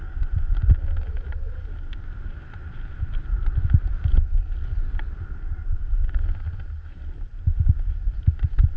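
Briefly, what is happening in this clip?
Wind buffeting an action camera's microphone on a downhill ski run, a heavy gusting rumble, with skis scraping and chattering over packed, tracked snow.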